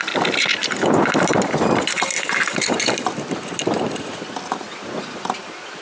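Handling noise of a light-strip cable and its small plastic plug connectors: quick clicks and rattles with a scraping rustle about half a second in as the cable is pulled through a hole in a wooden box, then quieter fiddling as the plugs are fitted together.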